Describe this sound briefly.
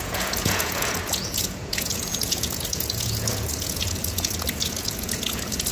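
Water from an outdoor wall tap running in a steady stream and splashing onto a wet stone floor, with many small splashes and drips as a toddler's hands and a mango go under it.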